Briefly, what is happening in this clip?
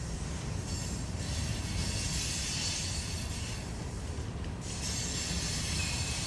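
Empty covered hopper cars of a freight train rolling past with a steady low rumble of wheels on rail.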